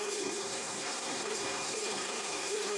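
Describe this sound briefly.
Riccar 100 10-amp bagged upright vacuum cleaner running steadily: a constant motor tone over an even rush of air.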